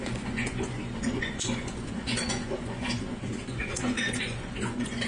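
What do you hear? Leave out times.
Plastic fork clicking and scraping against a plastic takeout tray while picking at food in sauce, in irregular small taps, over a steady low hum.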